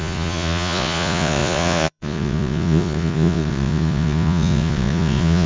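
Motorcycle and scooter engines passing close on a town street, getting louder toward the end as one revs up, its pitch rising.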